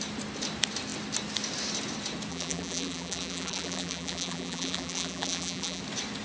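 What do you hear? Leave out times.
Hoary bat chewing a mealworm: a dense run of fine, rapid crunching clicks.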